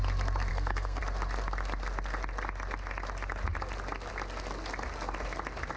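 Audience applauding, many hands clapping in a large sports hall, the applause easing off slightly toward the end.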